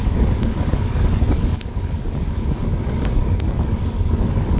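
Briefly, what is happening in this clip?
Heavy wind buffeting on a bike-mounted camera's microphone while riding at about 30 mph in the rain, over the noise of tyres on wet road.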